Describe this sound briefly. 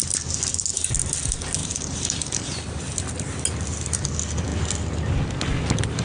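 Hand-turned stainless steel sevai press being screwed down on a load of steamed rice dough, its metal screw and plate giving off irregular light clicks and rattles.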